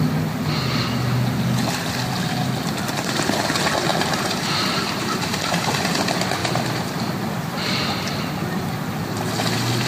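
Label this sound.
duck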